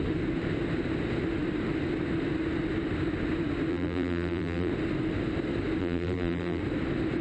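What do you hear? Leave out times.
Cessna 152's four-cylinder Lycoming engine and propeller running steadily in flight, mixed with heavy wind rush on a camera mounted outside on the wing strut.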